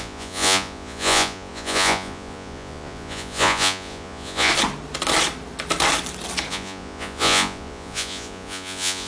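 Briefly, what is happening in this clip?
Chef's knife chopping onion on a plastic cutting board.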